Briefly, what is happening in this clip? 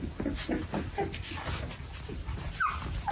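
Australian Shepherd puppies whimpering and squeaking faintly: scattered short, high calls with quick pitch slides, a few lower squeals among them.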